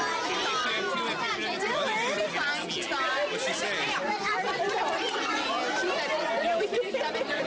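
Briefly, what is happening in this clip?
A crowd of young children talking and calling out over one another, a steady, dense babble of high voices.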